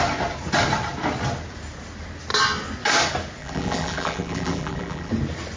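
A series of short knocks and clatters from household objects being handled, the loudest about three seconds in.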